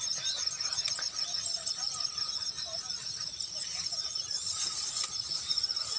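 Rice-field ambience: scattered bird chirps over a steady, high, pulsing trill that runs without a break.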